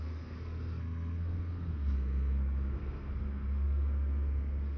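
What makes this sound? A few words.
train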